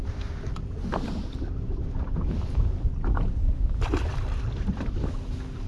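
Strong wind buffeting the microphone over choppy water slapping against a small boat, with a few short splashes or knocks and a faint steady hum underneath.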